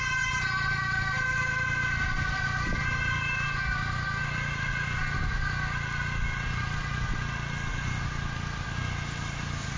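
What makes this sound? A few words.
ambulance siren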